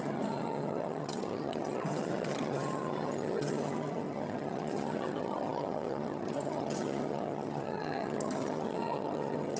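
Echoing hubbub of voices in a large arena hall, with a few sharp knocks and slaps from a drill team handling drill rifles. The loudest knocks come just after the start and about three and a half seconds in; others come about two seconds in and near the end.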